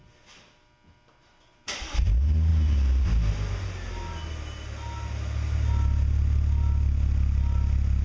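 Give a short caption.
Supercharged 3.0 TFSI V6 of an Audi A6, fitted with a custom 2.5-inch exhaust with X-pipe and Magnaflow muffler, heard at the tailpipe.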